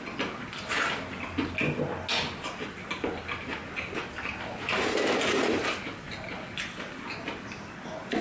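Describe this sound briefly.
Fork and fingers working food on a plate: a string of short clicks and taps of metal on the plate.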